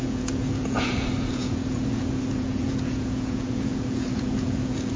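Steady low electrical hum with room noise. About a second in comes a brief soft rustle of the absorbent pad being handled as the needle is passed through it, and near the end a couple of faint clicks.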